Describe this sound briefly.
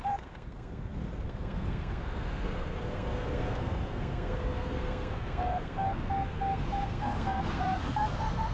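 A paragliding variometer beeping rapidly, its pitch rising and falling with the climb rate, the sign of flying in lift.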